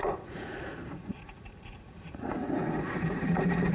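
Forster Original Case Trimmer being hand-cranked, its cutter scraping and shaving brass from a rifle case mouth. Faint at first, the rough scraping grows steadily louder from about halfway through.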